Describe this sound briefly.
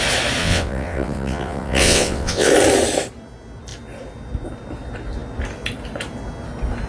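A person slurping spicy instant stir-fried noodles in several long, noisy pulls.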